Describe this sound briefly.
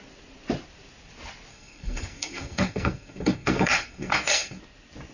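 Short plastic clicks and knocks of a DeWalt FlexVolt 54V battery pack being handled and slid onto the battery mount of a DeWalt DCS575 cordless circular saw.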